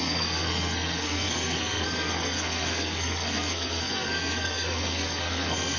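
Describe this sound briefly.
Industrial vertical band saw running steadily, its blade cutting lengthwise through a large timber beam, over a constant low machine hum.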